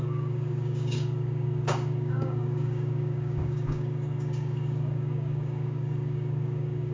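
A steady low hum, with a few light clicks about a half and one and a half seconds in.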